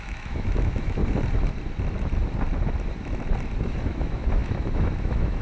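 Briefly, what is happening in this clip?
Wind buffeting the microphone of a bicycle-mounted camera riding in a group of road cyclists, a steady low rumble.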